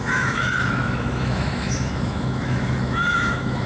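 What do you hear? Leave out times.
A crow cawing.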